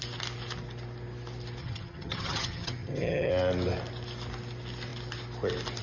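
Paper rustling with a few light clicks over a steady low hum, and a man's voice sounding briefly about two and a half seconds in.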